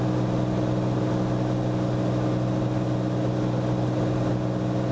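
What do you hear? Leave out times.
Cabin drone of a Cirrus SR22T in flight: its turbocharged six-cylinder Continental engine and propeller running at steady power. A constant, unchanging hum made of several steady tones.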